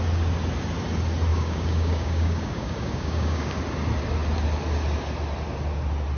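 Waves breaking and washing up a pebble beach, over a steady low rumble of wind on the microphone.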